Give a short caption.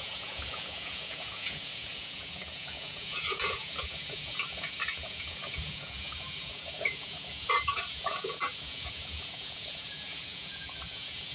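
Fish curry simmering in a metal pot, a steady hiss of gently bubbling gravy, with a few short taps and clinks of a metal spatula against the pot.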